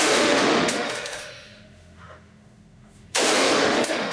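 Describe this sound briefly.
Noveske Infidel Gen. 4 AR-15 rifle (5.56 mm) fired semi-automatically in slow, deliberate bench-rest shots.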